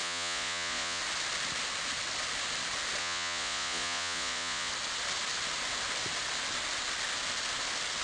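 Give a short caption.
Small mountain-stream waterfall rushing and splashing steadily over rocks.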